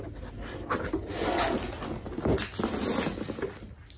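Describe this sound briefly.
Cardboard and a clear plastic bag rustling and crinkling as a small vinyl figure is pulled out of an advent-calendar compartment and handled.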